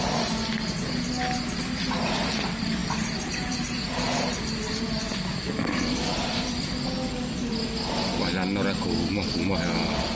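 Insects chirping in a steady high-pitched trill, with faint voices talking near the end and one sharp click about six seconds in.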